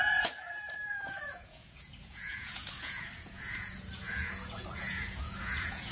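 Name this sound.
rooster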